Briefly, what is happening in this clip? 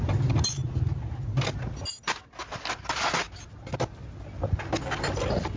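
Loose bolts and hand tools clinking and rattling against a metal parts tray: a run of irregular metallic clinks and knocks.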